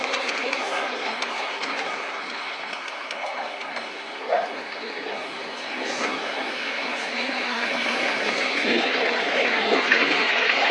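HO scale model train running on the layout's track, its wheels rolling and clicking. It grows louder over the last few seconds as the cars pass close. Faint voices are in the background.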